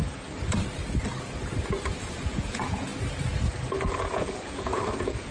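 Pomegranate arils poured from a plate into a plastic blender jar, pattering and clicking against the plastic, with a sharp knock about half a second in and a few more knocks later.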